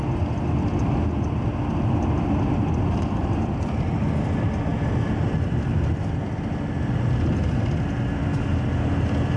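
Car cabin noise while driving on a paved road in a dust storm: a steady low rumble of engine, tyres and wind against the car, with a faint steady hum.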